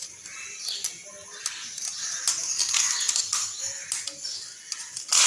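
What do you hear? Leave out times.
Small metallic clicks and scrapes of a screwdriver working the brass terminal screws of a switch on a plastic switchboard.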